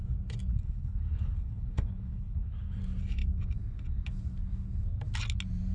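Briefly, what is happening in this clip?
Metal tools and parts clinking and scraping in irregular short knocks during hand work on a hydraulic cylinder, over a steady low machine hum.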